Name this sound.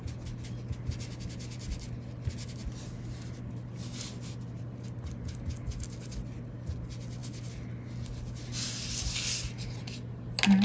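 ink blending tool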